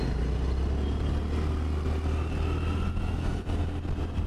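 Scooter engine and road noise while riding, a steady low drone with no break.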